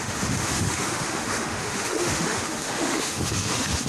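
Sea waves washing and splashing against shoreline rocks, with wind buffeting the microphone in an uneven low rumble.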